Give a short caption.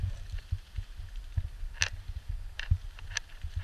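A person walking through wet grass and into brush: irregular low footfall thumps and jostling of the gear.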